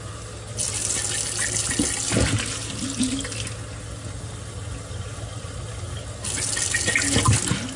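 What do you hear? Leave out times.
Kitchen tap running into a stainless steel sink during hand dishwashing, the stream splashing louder in several stretches as a water bottle and other items are rinsed under it. A few clinks and knocks of items against the sink.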